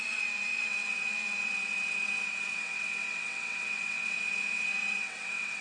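Countertop blender motor running with a steady high whine, then switched off near the end and winding down. The thick pepper, garlic and ginger mix has little water and is hard to blend.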